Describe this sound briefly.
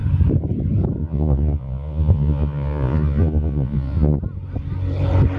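Piston engine of a World War II warbird running with a steady low drone as the aircraft moves along the runway.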